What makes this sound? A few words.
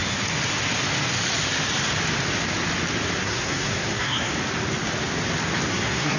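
engine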